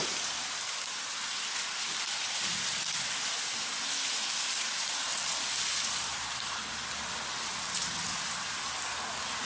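A herd of guinea pigs munching and rustling through a pile of fresh-pulled weeds: a steady fine crackle of many small bites and shifting leaves, with scattered sharper crunches.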